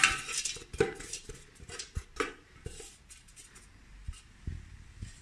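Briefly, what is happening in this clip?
Thermomix spatula scraping and tapping inside the stainless-steel mixing jar as chopped almonds are emptied out of it into a small bowl.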